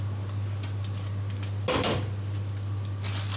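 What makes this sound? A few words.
plastic sheet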